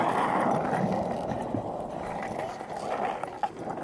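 Skateboard wheels rolling on rough asphalt, a steady gritty rumble, with one sharp knock about three and a half seconds in.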